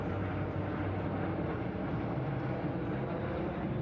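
Formation of seven Aero L-39 Albatros jets flying past with their turbofan engines running: a loud, steady jet roar.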